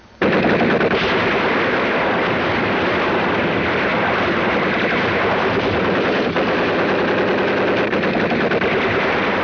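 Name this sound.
gunfire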